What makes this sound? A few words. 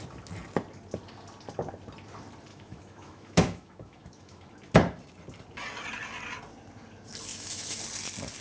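frying meat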